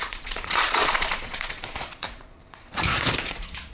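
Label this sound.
foil wrapper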